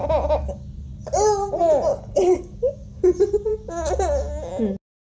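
A baby babbling and laughing in short, high-pitched stretches, stopping abruptly near the end.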